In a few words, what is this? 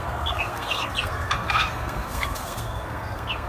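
chicken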